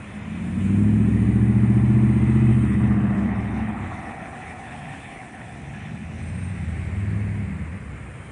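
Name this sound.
train and vehicles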